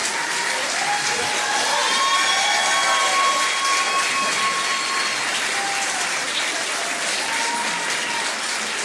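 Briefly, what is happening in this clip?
Audience applauding steadily.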